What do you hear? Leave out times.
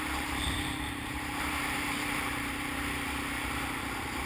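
Motorcycle engine running at a steady cruising speed, with heavy wind noise on the microphone.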